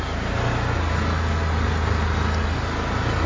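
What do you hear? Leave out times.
Four-wheeler's engine running as it drives over rough ground.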